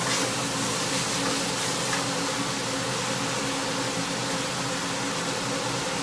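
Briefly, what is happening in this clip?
Chicken and bamboo shoots sizzling in a wok over a gas burner, under the steady hum of a range hood fan.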